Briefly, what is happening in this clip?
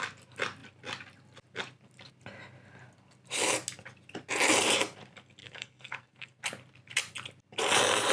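Close-up slurping of spicy Korean instant ramyeon noodles: five loud slurps.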